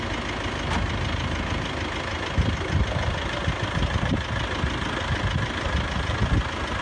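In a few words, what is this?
vehicle engine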